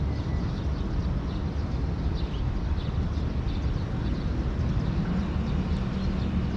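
Outdoor background of a steady low rumble, with small birds chirping briefly now and then.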